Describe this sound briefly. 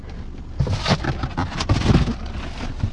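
Cardboard boxes and plastic-wrapped packages being pulled and shifted by hand, with irregular rustling, crackling and dull thuds over a low handling rumble.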